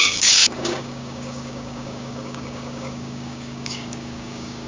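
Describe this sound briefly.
Metal chak-pur sand funnel being rasped with a ridged scraper rod, a fast grating that sets the coloured sand trickling out in a fine stream. It comes in three spells.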